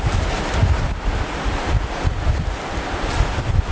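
Low, uneven rumble with a faint hiss: background noise picked up by the lectern microphone.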